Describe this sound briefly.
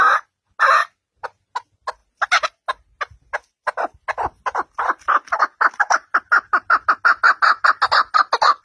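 Chukar partridge calling.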